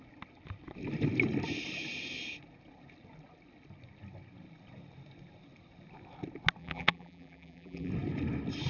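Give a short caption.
A diver breathing underwater through a scuba regulator.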